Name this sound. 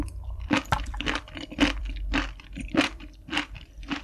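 chewing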